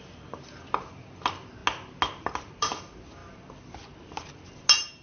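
Irregular knocks and clinks against a stainless steel bowl as flour is mixed by hand, the loudest a ringing metal clink about four and a half seconds in.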